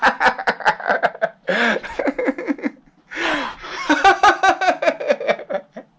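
Loud, hearty laughter in three long bouts, with short breaks about one and three seconds in.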